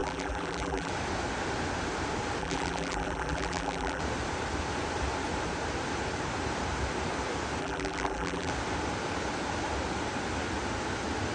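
Nyahururu Falls, a large waterfall, heard close up: a steady, unbroken rush of falling water.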